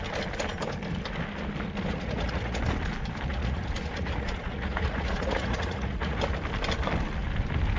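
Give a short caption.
Mountain bike riding down a rough, rutted dirt track: tyres rolling over loose dirt and stones, with steady clicking and rattling from the bike, under a low rumble of wind on the helmet-mounted microphone.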